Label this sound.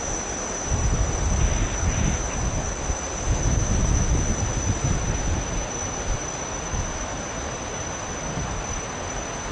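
wind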